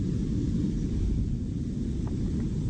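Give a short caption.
Waterfall: falling water making a steady, deep rushing noise.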